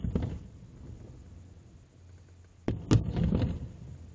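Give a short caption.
Aerial firework shells bursting.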